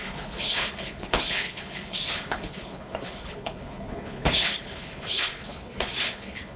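Gloved uppercuts and knee strikes landing on a hanging teardrop-shaped heavy bag: a string of irregular sharp thuds and smacks.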